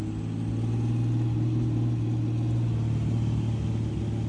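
Straight-piped 5.9-litre Cummins inline-six common-rail turbo diesel in a 2003 Dodge Ram 2500 pulling under light throttle while driving. Its exhaust note grows a little louder over the first second, then holds steady.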